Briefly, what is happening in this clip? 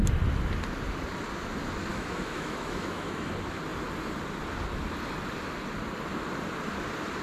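Gusts of wind rumbling on the microphone.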